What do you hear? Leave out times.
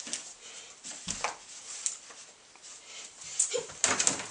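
Scattered light knocks, taps and rustles in a small room.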